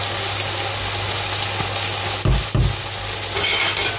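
Chicken fillets sizzling as they fry in olive oil in a frying pan, with a utensil stirring sauce in a saucepan. Two dull knocks come about two and a half seconds in, and a brief clatter of a utensil near the end.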